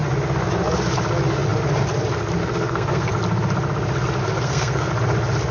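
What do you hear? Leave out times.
A boat's engine running steadily, with wind noise over it.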